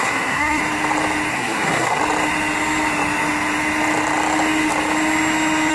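Electric hand mixer running steadily at one speed, its twin wire beaters whipping cream in a glass bowl.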